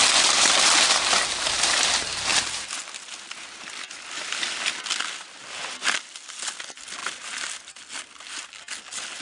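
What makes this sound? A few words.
reeds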